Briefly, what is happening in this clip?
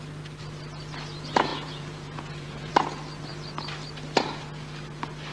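Tennis ball struck back and forth in a baseline rally on clay.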